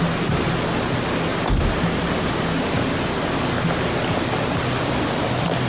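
Steady rushing noise with one heavy thump about one and a half seconds in and a lighter knock near the end.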